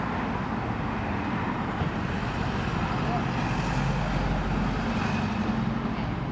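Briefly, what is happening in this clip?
Steady, noisy background ambience with indistinct voices in it and a low hum.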